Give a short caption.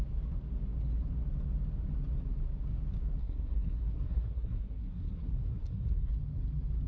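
Steady low rumble of a car driving along a road, engine and tyre noise running evenly throughout.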